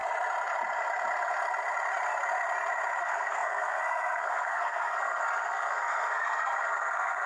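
O gauge model locomotive running on the layout track, a steady, even mechanical running sound.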